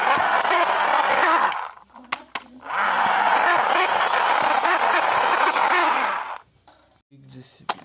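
Plastic toy excavator pushed by hand over rough concrete, its plastic tracks and wheels grinding and rattling in two long runs with a short break about two seconds in.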